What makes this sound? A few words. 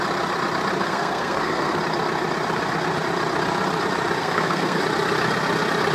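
tractor engine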